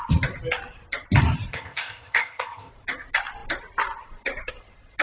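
Five-a-side football on an indoor artificial-turf pitch: two heavier thuds of the ball being struck in the first second and a half, then a scattered string of lighter taps and knocks from the ball and players' feet.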